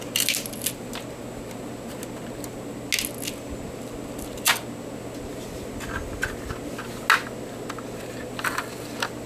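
Lego plastic parts clicking and knocking under a hand as the low loader trailer's folding ramps are lowered and a small Lego car is pushed onto the deck. Scattered sharp clicks, the loudest about seven seconds in, then a run of lighter ticks near the end.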